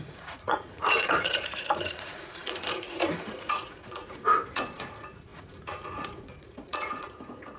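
Steel chain rattling and clinking against a stack of iron weight plates as it is handled and hooked up: a series of sharp metallic clinks, several with a brief high ring.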